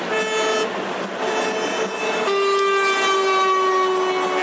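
Truck air horns sounding over engine noise: a short blast about a third of a second in, then a long blast from about two and a half seconds in, its pitch sagging slightly as it holds.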